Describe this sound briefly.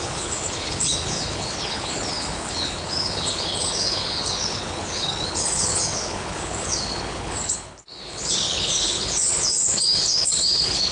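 Small songbirds singing and calling, many overlapping high chirps and trills.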